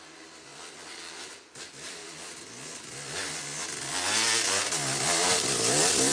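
Yamaha YZ250X two-stroke dirt bike engine revving up and down while it climbs a loose, leafy hill. It grows louder as the bike comes toward the camera and is loudest as it passes close near the end.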